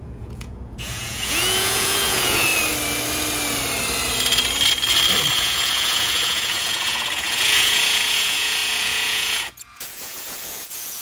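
A power drill spinning a concrete hole saw into a concrete wall, grinding loudly with a wavering whine. It starts about half a second in and stops abruptly near the end.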